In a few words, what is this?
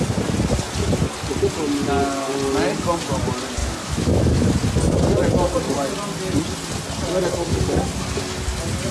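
rain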